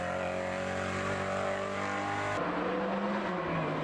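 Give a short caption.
Historic rally car engines running at high revs on a closed special stage, the pitch climbing under acceleration and dropping at each gear change or lift for a bend.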